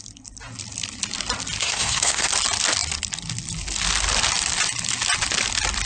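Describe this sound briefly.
A thin metallic foil sheet crinkling and rustling as it is handled: a dense crackle that swells and eases in waves.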